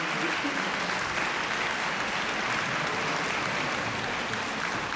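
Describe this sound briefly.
Concert-hall audience applauding.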